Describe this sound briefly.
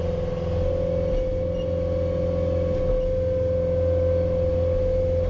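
Skid steer running steadily, heard from inside the operator's cab: a low engine hum with a steady whine above it as the loader arms are worked.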